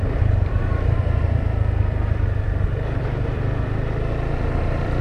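Motorcycle engine running at a steady cruising speed while riding, a continuous low drone.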